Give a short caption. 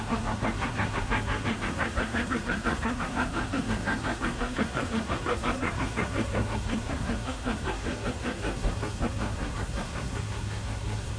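Brienz Rothorn Bahn rack-railway steam locomotive's exhaust blasts, a fast, even chuff as it works hard up the steep grade.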